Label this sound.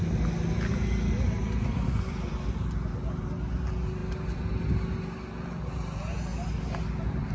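car engine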